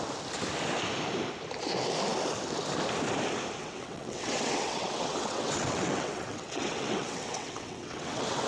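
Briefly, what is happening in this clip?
Small waves breaking and washing up a sandy shore.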